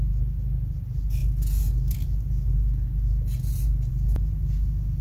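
Sharpie marker tip drawn along masking tape around a gasket's edge: a few short scratchy strokes and a light click, over a steady low hum.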